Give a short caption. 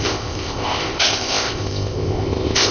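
A metal shovel scooping and turning a heap of granular fertilizer on a plastic tarp.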